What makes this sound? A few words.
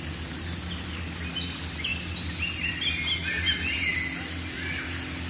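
bird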